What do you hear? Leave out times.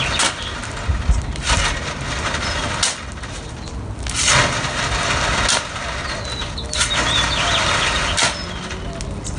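Metal shovel digging into hard-packed, rocky soil.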